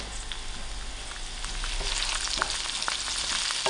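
Hot oil sizzling in a stainless steel pan of soft onions with freshly added curry leaves and thyme. The hiss grows louder about two seconds in, with a few light taps and scrapes of a slotted spoon stirring.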